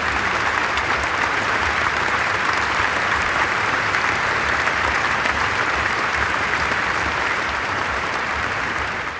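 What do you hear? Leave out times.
A large audience applauding steadily at the close of a speech, as an ovation.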